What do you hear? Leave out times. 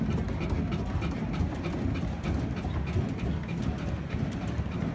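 Ruston & Hornsby HRX size 3 single-cylinder horizontal diesel stationary engine running steadily, its regular knocking beat going on unbroken.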